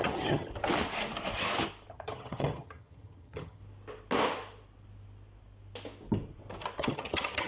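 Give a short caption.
Cardboard and plastic packaging of a trading-card collection box being opened and handled: irregular crinkling and rustling of the plastic tray and card.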